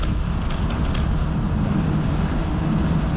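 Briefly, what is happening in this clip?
Steady low rumble and hiss of riding a bicycle, with wind and tyre noise on the camera's microphone and traffic droning on the elevated road overhead, over a steady low hum.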